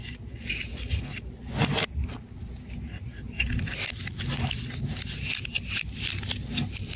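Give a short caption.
CubicFun foam-board 3D puzzle pieces clicking, scraping and rustling as tabs are pushed into slots and the parts are handled.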